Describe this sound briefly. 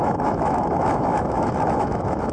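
Strong wind buffeting the microphone, a loud, steady rush, with choppy waves splashing against a kayak's hull.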